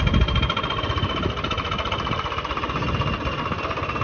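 Swaraj 855 FE tractor's three-cylinder diesel engine running at low revs as the tractor moves slowly, with a rapid, even knocking beat. A faint high whine runs alongside and sinks slightly in pitch.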